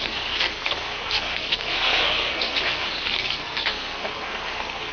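Steady rain pattering, with scattered sharp ticks and a brief swell about two seconds in.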